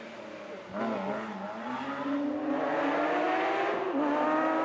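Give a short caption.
Porsche 911 GT3 rally cars' flat-six engines revving hard, the pitch climbing and dropping again and again through upshifts and braking downshifts as several cars pass in turn.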